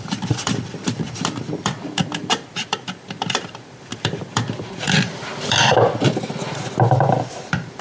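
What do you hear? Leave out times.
Irregular clicks, taps and scrapes of a screwdriver working the terminal screws of a plastic cooker switch and of the stiff cable cores and switch plate being handled, with a few sharper knocks now and then.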